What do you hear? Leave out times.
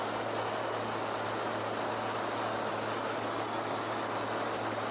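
Claas Mercator 75 combine harvester running steadily: a constant, even drone with a low hum underneath.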